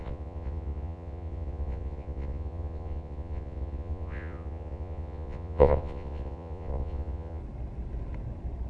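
A steady low rumble with faint scattered ticks, broken about five and a half seconds in by a single loud thump as a large cobia is brought down onto a plastic fishing kayak.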